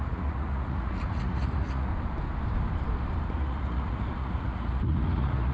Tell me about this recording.
sitting in the Park, Pedestrian, Traffic Sound, A lot of people riding bicycles through, Birds singing, Distant drums, Tennis Sound, Binaural recordings, ( Proposal to turn up the volume ), Zoom H4n+ Soundman OKM II